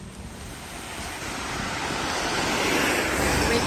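Road traffic on the coast road, growing louder as a car comes closer, with a low rumble near the end and wind buffeting the microphone.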